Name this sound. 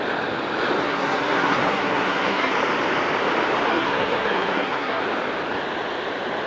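ocean waves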